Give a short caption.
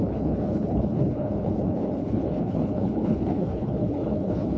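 Cabin noise of a KiHa 183 series diesel express train running.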